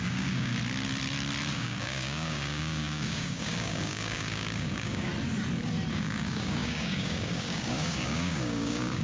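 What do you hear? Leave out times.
Motocross bike engines revving on the track, among them a 2022 Kawasaki KX450 four-stroke single, their pitch rising and falling over and over with the throttle.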